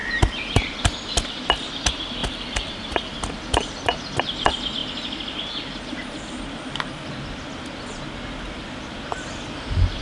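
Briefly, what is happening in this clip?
Knife chopping on a wooden cutting board in runs of quick, sharp strikes.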